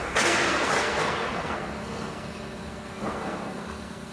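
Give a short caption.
Preform injection moulding machine with a 24-cavity shut-off nozzle mould running through its cycle.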